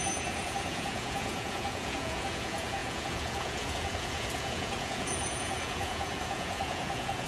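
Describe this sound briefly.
Model trains running on a large layout: a steady mechanical whirring rumble of motors and wheels on track, with faint short high pips a few times.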